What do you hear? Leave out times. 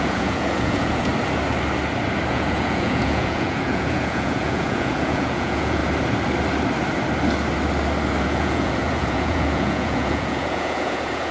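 Muddy, fast-running creek rushing over a rocky riffle: a steady, even roar of white-water rapids.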